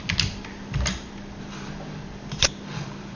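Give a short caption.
Computer keyboard and mouse clicks while editing spreadsheet formulas.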